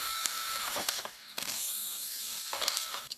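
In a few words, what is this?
mitre saw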